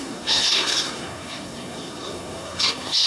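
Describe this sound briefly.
Zebra finches giving short, nasal, buzzy calls in a few brief clusters.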